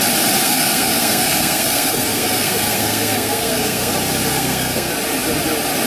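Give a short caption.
Steady rushing noise of fast-flowing river floodwater.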